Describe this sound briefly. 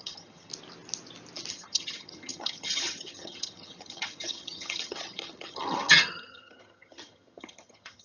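Cats eating wet cat food off a plate.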